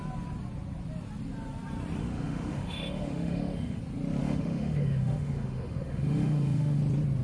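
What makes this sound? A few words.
motorcycle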